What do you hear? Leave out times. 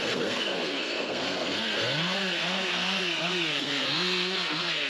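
Stihl MS 391 two-stroke chainsaw cutting limbs off a felled hardwood tree.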